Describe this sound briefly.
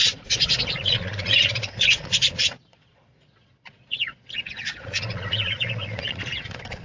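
Budgerigars chirping and chattering in bursts, with a low rumble underneath.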